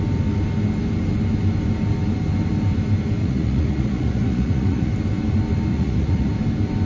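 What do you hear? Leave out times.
Cabin noise of a Boeing 777-300ER climbing after takeoff, heard from a window seat beside the wing: a steady low rumble from its GE90-115B turbofans and the rushing air, with faint steady whines above it.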